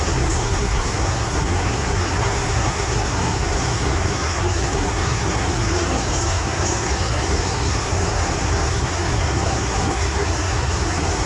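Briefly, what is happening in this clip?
Steady rush of a small aviary stream, with birds giving a few brief high chirps.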